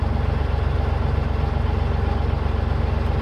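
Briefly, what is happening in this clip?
Skid steer engine idling steadily.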